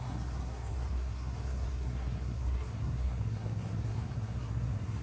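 Steady wind rumble buffeting the microphone, a low, unbroken drone with no distinct events.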